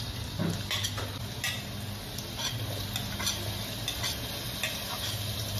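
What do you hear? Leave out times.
Chopped garlic, shallots, lemongrass and tomato sizzling in hot oil in a wok. A slotted spatula stirs them, clicking and scraping against the pan.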